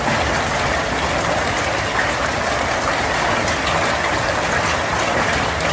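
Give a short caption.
Hailstorm: hail pelting down hard, a loud, steady, dense clatter of countless small stones striking the roof and ground.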